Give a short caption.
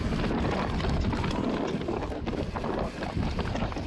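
Enduro mountain bike descending a rough dirt trail at speed: wind rushing over the microphone, tyres on dirt, and the bike rattling and knocking over roots and rocks.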